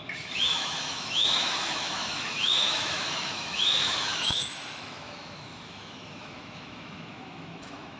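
Power drill boring into the ceiling overhead in four bursts about a second apart, each starting with a rising whine. It stops with a sharp click a little after four and a half seconds.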